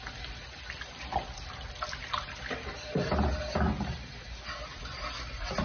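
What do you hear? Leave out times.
Wire whisk stirring bacon roux in a cast iron skillet, scraping and clicking against the iron as chicken broth is added, the liquid sloshing as it is whisked into gravy.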